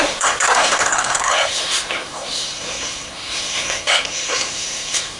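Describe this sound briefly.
A few sharp knocks and taps at irregular intervals.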